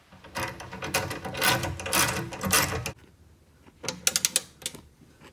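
Ratcheting wrench clicking rapidly as it turns a bolt on a seat base. There is one long run of clicks, then two shorter runs with pauses between.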